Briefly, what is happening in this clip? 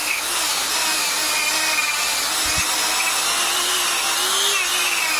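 Small handheld rotary tool starting up and running with a steady, slightly wavering whine, its abrasive wheel grinding and polishing the brass case of an old petrol lighter.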